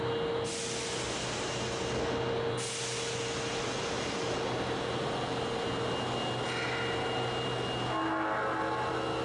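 Osaka Metro Chuo Line subway train running at the station platform: a steady rumble and hum, with a loud hiss of air from about a half to two and a half seconds in.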